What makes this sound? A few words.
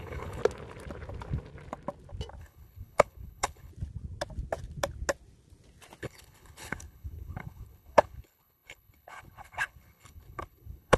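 simmering pot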